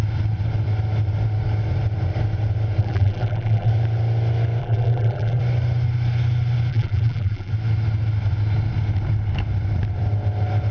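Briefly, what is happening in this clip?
Race-track car engine running hard at speed, heard from an onboard camera with road and wind noise, its pitch rising and falling through the corners.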